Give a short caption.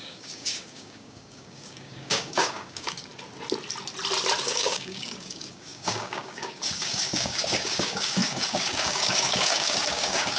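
Water poured from a plastic jerrycan into a basin of chopped managu and spinach leaves to wash them.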